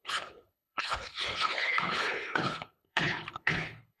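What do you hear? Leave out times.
A man coughing and puffing out short, forceful breaths over and over while eating, from the burn of king chilli chutney: about a dozen separate bursts.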